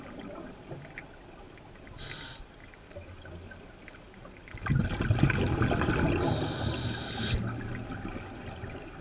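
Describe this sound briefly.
Scuba diver breathing through a regulator underwater.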